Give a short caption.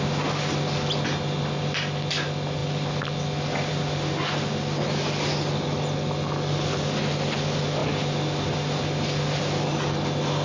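Straight razor scraping over facial stubble in a few short, scratchy strokes, over a steady low hum.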